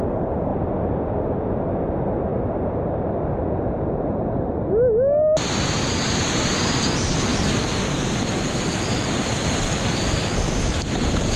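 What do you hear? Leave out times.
Whitewater rapids rushing loudly and steadily around a kayak, the churning river close to the microphone.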